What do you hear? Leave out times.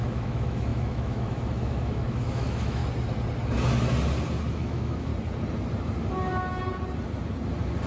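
Class M5 diesel locomotive running at low speed as it shunts past, its engine a steady low drone that shifts pitch a few times.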